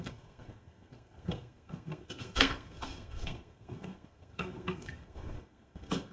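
Irregular small metallic clicks and scrapes of an L-shaped hex key turning a screw into an airsoft AK's metal receiver, with a louder click just before the middle and another near the end.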